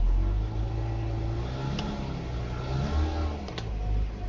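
Jeep engine running at idle, rising and falling in pitch twice as it is given gas to back the tyre up onto a stack of plastic wheel levelers, with a couple of short sharp clicks.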